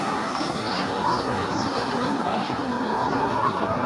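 Small birds chirping repeatedly over a steady background hiss.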